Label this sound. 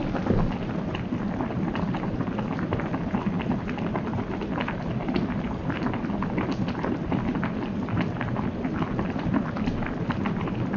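boiling soup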